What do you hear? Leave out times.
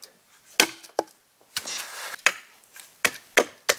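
Axe chopping wood.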